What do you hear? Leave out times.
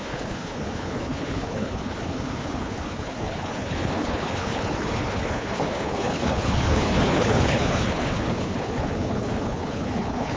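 Ocean surf washing onto a beach, with wind buffeting the microphone.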